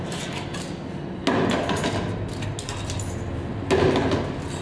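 Knocks and clatter of mobile-phone parts being handled and put down on a workbench during hand dismantling, with two louder knocks, one about one and a half seconds in and one near four seconds in.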